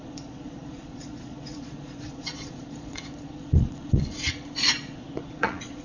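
Metal knife and fork scraping and clicking against a slate serving board while cutting through a bacon-wrapped meatball. Two dull knocks about three and a half seconds in are the loudest sounds, followed by a few quick scrapes and clinks, over a faint steady hum.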